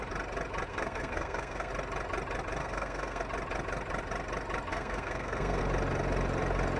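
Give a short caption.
Engine idling.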